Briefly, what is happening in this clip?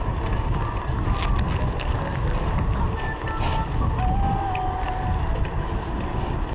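Wind buffeting a chest-mounted action camera's microphone while riding a bicycle on a paved road, a steady low rumble.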